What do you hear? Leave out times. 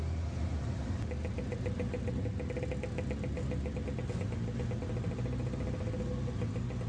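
Motorcycle engines running at low speed in a large procession: a loud, steady low engine note that shifts in pitch a few times as the bikes change speed, over constant road and wind noise.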